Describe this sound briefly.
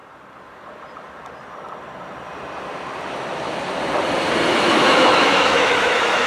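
Red electric locomotive and double-deck passenger coaches approaching and passing close by.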